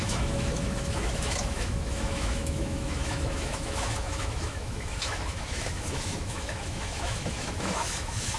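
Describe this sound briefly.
A steady low rumble of background noise, with a few sharp clicks of a socket ratchet and bolt on the car's rear motor mount bracket.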